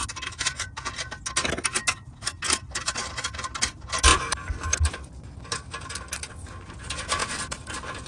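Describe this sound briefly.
Small metallic clicks and clinks of a U-bolt exhaust clamp being fitted around a muffler joint, its nuts run down on the threads by hand and with an open-end wrench.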